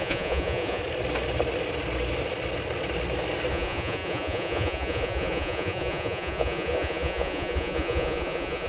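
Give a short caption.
Water boiling in a steamer pot under steaming rice cakes: a steady rumble and light rattle.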